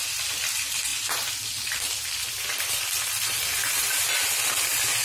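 Fresh curry leaves and nigella seeds sizzling in hot mustard oil in a kadai: a steady hiss of frying with a couple of sharp spattering pops.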